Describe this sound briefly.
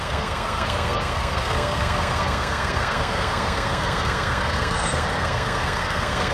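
Heavy truck engine running.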